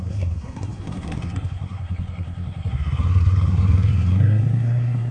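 Kawasaki Ninja sport bike's parallel-twin engine running as it rides through a cone swerve, pitch rising as it speeds up, loudest about three and a half seconds in as it passes close, then fading as it rides off.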